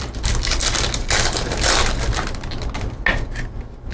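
Foil wrapper of a Panini Donruss basketball hobby pack crinkling and tearing as it is ripped open by hand, loudest about two seconds in. A single sharp click comes a little after three seconds.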